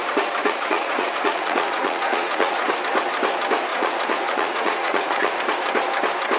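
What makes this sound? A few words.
printing press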